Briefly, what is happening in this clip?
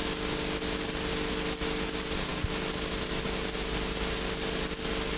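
Steady hiss and hum of the recording's background noise.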